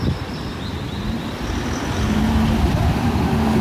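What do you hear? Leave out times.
Street traffic: car and truck engines and tyres running.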